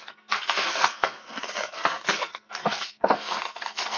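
Stiff clear plastic clamshell packaging crackling and crunching as it is pried open by hand, in a string of irregular bursts with short pauses.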